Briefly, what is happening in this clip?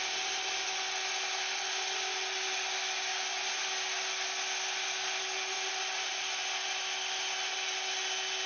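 High-frequency spindle of a CNC gantry engraving machine running with a 60° engraving cutter that cuts into a clear plastic sheet: a steady whine over a hiss.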